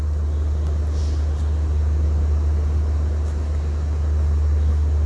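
Steady low hum with no change in pitch or level: constant background noise of the recording, with nothing else clearly heard.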